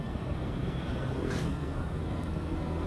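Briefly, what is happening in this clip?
Motorcycle engine running steadily while riding, under a haze of wind and road noise.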